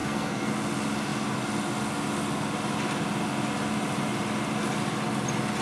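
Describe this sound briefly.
An engine runs steadily at a constant speed, giving an unchanging hum.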